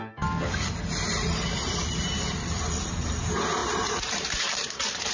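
A lit firecracker hissing hard for about four seconds, then a rapid crackling as the burning ends.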